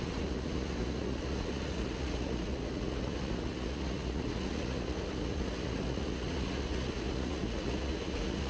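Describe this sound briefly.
Sport motorcycle riding at speed: heavy wind rush on the microphone, with the engine's note underneath.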